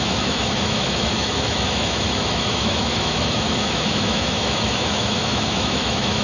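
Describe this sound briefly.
Steady pink-noise test signal played through JBL SRX815 loudspeakers and an SRX828SP subwoofer, filling the hall, for a Smaart Live acoustic measurement of the system.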